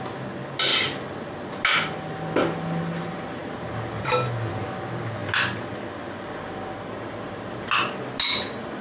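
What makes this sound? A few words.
kitchen utensils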